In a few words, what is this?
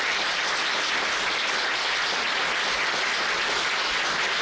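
audience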